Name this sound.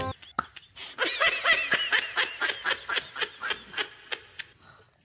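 chicken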